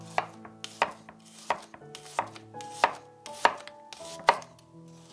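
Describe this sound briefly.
Chef's knife slicing an onion on an olive-wood cutting board.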